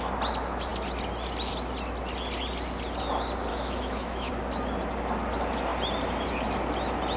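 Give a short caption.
Small birds chirping, many short quick calls all the way through, over a steady low background rumble of outdoor noise.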